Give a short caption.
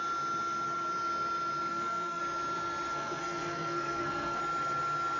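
CNC router spindle running with a steady high whine as it finishes cutting holes in an MDF vacuum-fixture template.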